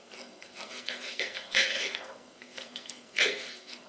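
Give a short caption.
Kitchen knife cutting peeled cucumber on a plastic cutting board.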